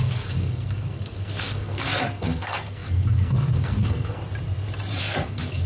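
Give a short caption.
Lever-action French fry cutter being worked.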